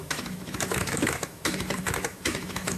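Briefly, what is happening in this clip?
Typing on a mechanical keyboard with Korean-legend keycaps.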